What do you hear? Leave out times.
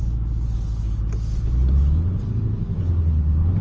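Lamborghini Urus's 4.0-litre twin-turbo V8 engine and exhaust under hard acceleration, the engine pitch climbing steeply in several pulls and dropping back between them.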